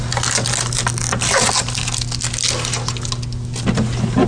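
Blue packing tape being peeled off a printer's plastic paper tray and crumpled in the hand: irregular crackling and tearing rustles that die down near the end.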